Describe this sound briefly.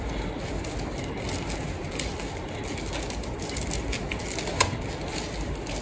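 Nylon trimmer line being wound by hand onto a plastic Stihl trimmer-head spool: faint rustling and scraping of the line, with scattered light clicks and a few sharper ticks.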